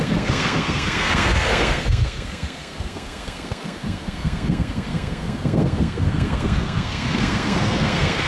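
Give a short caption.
Small surf breaking and washing up a sandy beach in rolling surges, with wind buffeting the microphone.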